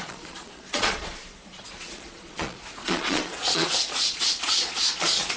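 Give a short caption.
A stainless steel exam table being wiped down with paper towel.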